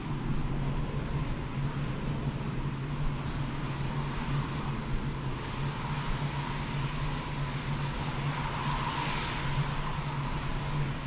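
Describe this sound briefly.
Dassault Mirage 2000 fighter jets' single turbofan engines (SNECMA M53) running at low power on the ground.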